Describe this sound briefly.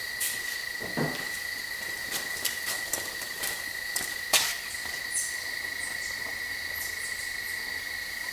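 Crickets trilling: a steady, unbroken high-pitched tone.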